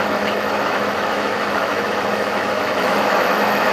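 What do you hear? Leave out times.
Metal lathe running steadily at slow speed, turning a cast iron driving wheel clamped off-centre and out of balance, while a centre drill in the tailstock chuck is fed slowly into it.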